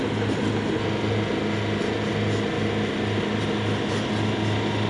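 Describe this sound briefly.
Vermeer PD10 pile driver running: a loud, steady mechanical drone with a pulsing low throb.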